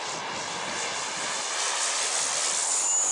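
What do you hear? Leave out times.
Electric motor and propeller of a 2.2 m radio-controlled Yak 54 model aeroplane in flight.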